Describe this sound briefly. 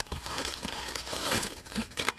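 Packaging being opened by hand.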